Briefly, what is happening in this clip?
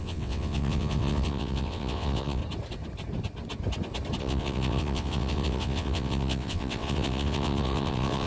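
Steam engine of a narrow-gauge steam pile driver running on steam piped from a locomotive.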